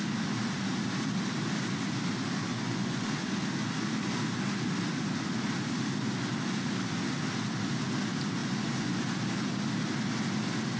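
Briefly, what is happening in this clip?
Steady, loud rush of whitewater rapids.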